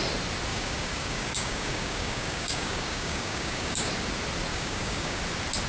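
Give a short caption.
Five faint, sharp computer mouse button clicks at irregular intervals over quiet room hiss.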